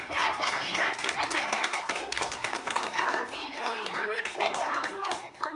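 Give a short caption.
Children talking and exclaiming over one another.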